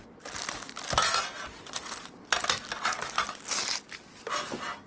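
A metal trading-card tin and its wrapping being handled and opened: a run of crinkling, scraping noises.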